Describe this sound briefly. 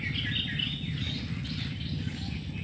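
Outdoor ambience.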